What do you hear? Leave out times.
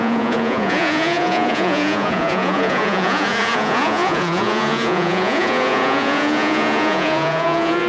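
Drift cars running in tandem, engines revving up and down over one another with tyres squealing, heard from inside a following car.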